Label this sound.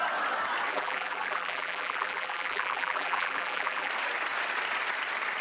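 audience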